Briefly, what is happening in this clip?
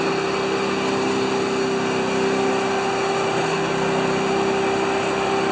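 John Deere LX178 lawn tractor's liquid-cooled twin-cylinder engine running steadily as the tractor drives.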